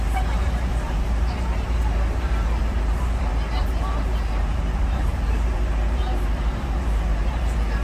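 Steady low rumble of a vehicle driving through a road tunnel, heard from inside the vehicle, with indistinct voices chattering in the background.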